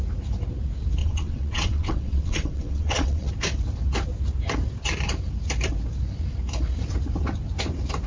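Ratchet clicking in short, irregular strokes as a gear puller's centre screw is wound down against a seized gearbox output shaft cup, over a steady low hum.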